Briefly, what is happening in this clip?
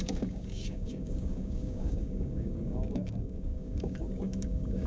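Steady low rumble of wind buffeting the microphone on an open boat on the water, with a faint steady hum underneath.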